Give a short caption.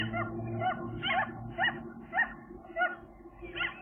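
Gulls calling.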